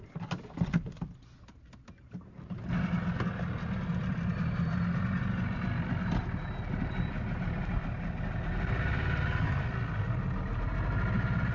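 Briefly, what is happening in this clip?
Small outboard motor on an open skiff being started: a few knocks and clicks.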